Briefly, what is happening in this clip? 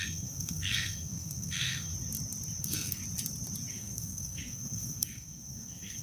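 Steady high-pitched insect trill, with scattered short bird chirps and clicks over it.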